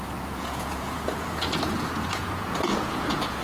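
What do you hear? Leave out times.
Brand-new skateboard being ridden: irregular sharp clacks of the tail popping and the board and wheels landing and hitting the ramps, over the lower rolling noise of the wheels on painted concrete.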